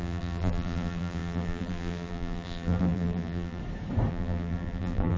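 Aerial fireworks shells bursting in the distance: several deep booms about a second apart over a steady low rumble, the loudest near the end.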